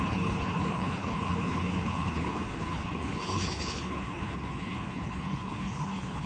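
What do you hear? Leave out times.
Sydney Trains electric double-deck train running past the platform with a low rumble and a motor whine that slowly falls in pitch as it slows.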